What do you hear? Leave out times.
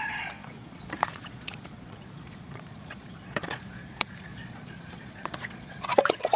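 Water splashing and dripping in a plastic basin as live eels are handled and scrubbed with salt.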